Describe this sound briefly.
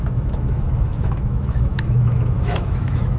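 Boat engine running with a steady low drone, with a few sharp clicks over it.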